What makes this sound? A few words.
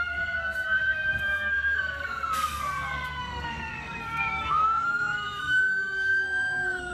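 siren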